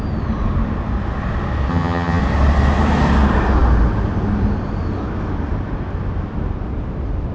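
Road traffic: a vehicle passing by, its noise building to a peak about three seconds in and then fading back into the steady street rumble.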